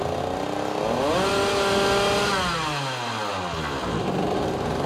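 Two-stroke motorcycle engine fitted with a Motoplat flywheel magneto ignition, revving. The revs climb about a second in, hold high, drop back, then climb again near the end.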